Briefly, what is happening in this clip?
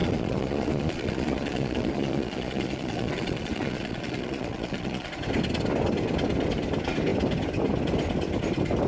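Train on the move, heard from an open carriage window behind Class 26 diesel locomotive D5343.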